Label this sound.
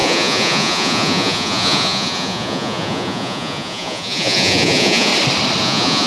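sea waves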